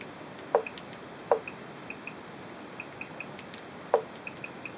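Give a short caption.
Apple TV on-screen keyboard interface sounds while a password is entered with the remote: runs of quick faint ticks as the highlight steps across the letters, and about a dozen sharper clicks, one per character selected, spaced irregularly.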